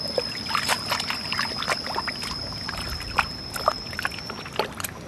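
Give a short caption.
Raw beef ribs being washed by hand in a shallow stream.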